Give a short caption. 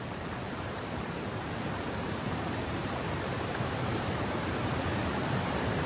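A rain-swollen mountain stream rushing steadily.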